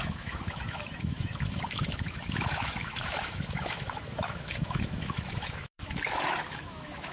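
Hands and wading feet sloshing and splashing through shallow muddy water, with small irregular splashes. The sound drops out for an instant about six seconds in.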